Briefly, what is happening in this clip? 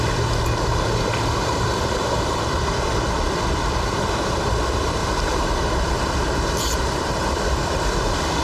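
Waterfall pouring into a deep stream pool: a steady, loud rush of water with a deep rumble underneath, the stream running high after rain.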